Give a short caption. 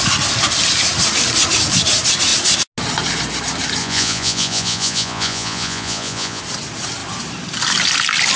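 Hands rubbing coarse salt over the skin of a raw fish in an aluminium basin, a gritty scraping.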